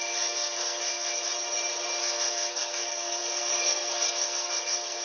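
Bench belt sander running with a steady whine while the end of a stainless steel exhaust tube is ground against the belt, with a grinding hiss: a bevel being put on the tube end for a butt weld.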